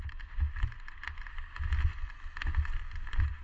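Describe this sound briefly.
Mountain bike riding fast downhill on a gravel and dirt trail, heard from a helmet-mounted camera: wind buffeting the microphone in uneven low rumbles, over a steady hiss of tyres on the loose surface and frequent small clicks and rattles from the bike over bumps.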